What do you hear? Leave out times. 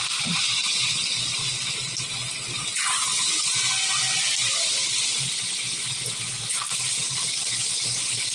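Chicken kofta balls frying in hot oil in a stainless steel kadai.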